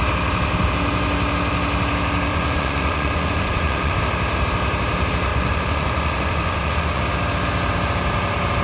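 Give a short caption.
2013 Mack GU713 tri-axle dump truck's diesel engine running steadily as the dump body is raised on its hydraulic hoist.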